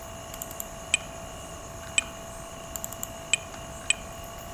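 About half a dozen sharp, single computer mouse clicks, spaced roughly a second apart with a quick cluster near the middle, as code is selected on screen. A faint steady electrical hum runs underneath.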